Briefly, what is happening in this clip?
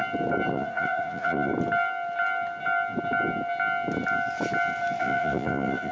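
Japanese level-crossing warning bell ringing without a break, a fast pulsing clang held on one steady pitch, over irregular low knocks and rumble.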